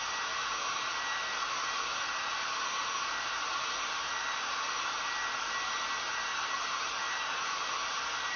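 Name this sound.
hair dryer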